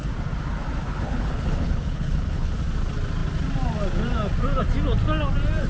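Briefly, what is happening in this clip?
Urban road traffic: a steady rumble of cars and buses running past.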